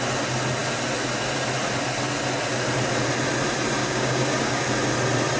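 Steady jet engine noise, an even hiss over a low hum, from a B-2 Spirit's four General Electric F118 turbofan engines as the bomber taxis.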